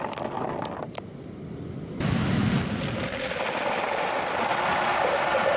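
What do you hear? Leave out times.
Small balls rolling and rattling down plastic rain-gutter tracks, in several short takes that cut off abruptly.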